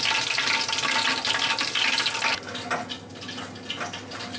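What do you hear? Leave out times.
Oysters frying in a pot of lard.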